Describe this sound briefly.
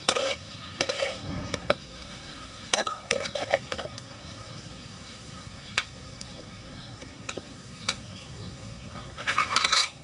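A metal spatula scrapes and clacks against a steel wok as vegetables are stir-fried, sizzling.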